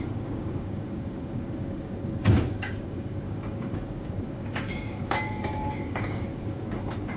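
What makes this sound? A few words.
howitzer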